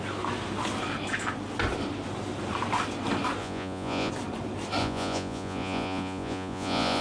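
Hands kneading a ball of cracker dough on a silicone baking mat: faint, irregular pressing and squishing sounds, with a sharper tap about one and a half seconds in.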